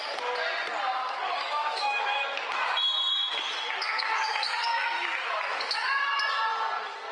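Basketball being dribbled on a sports-hall floor during play, amid many overlapping voices of players and spectators in a large, echoing hall.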